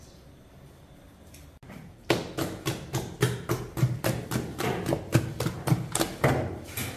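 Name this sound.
bakery work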